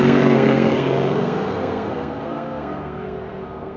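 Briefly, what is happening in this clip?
Race car engines revving hard and accelerating.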